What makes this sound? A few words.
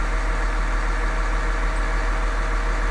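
engine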